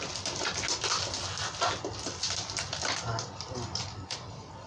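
Scattered sharp clicks and taps from a small product box being handled and turned over, about five or six over the first four seconds, fewer near the end.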